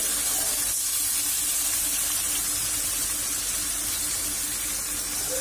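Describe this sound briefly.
Marinated hilsa fish pieces sizzling loudly as they are laid into hot mustard oil in a kadai, with a fresh surge of sizzling several times as more pieces go in, the whole slowly dying down.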